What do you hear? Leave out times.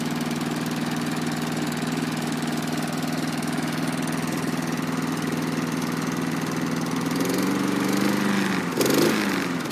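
Castle Garden rotary lawnmower's petrol engine running steadily just after being pull-started.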